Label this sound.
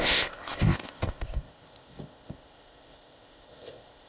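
clicks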